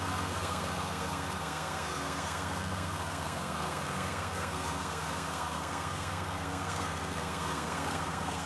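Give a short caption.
A Yanmar SA221 compact tractor's three-cylinder diesel engine runs steadily under load while driving a rear-mounted DM150 rotary mower through tall grass.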